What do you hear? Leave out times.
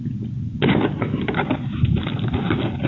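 Cardboard box being opened by hand: faint handling clicks.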